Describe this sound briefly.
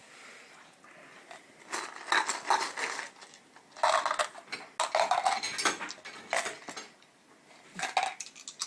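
Plastic game dice clicking and rattling together as they are drawn by hand from a dice cup and shaken in cupped hands, in several short spells of clicking with pauses between.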